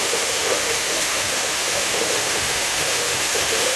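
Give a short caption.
Chicken pieces in masala sizzling steadily in a hot flat griddle pan (tawa), an even frying hiss.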